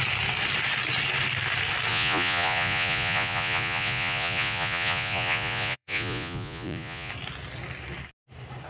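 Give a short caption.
Stuffed bitter gourds sizzling as they fry in oil in an iron kadhai, with a metal spatula scraping and clicking against the pan as they are turned.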